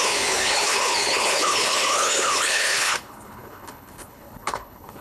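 Cordless drill boring a pilot hole through a plastic rain gutter into its wooden post. The motor whine drops in pitch as the bit bites, wavers, then rises just before the drill stops about three seconds in. A single sharp click follows about four and a half seconds in.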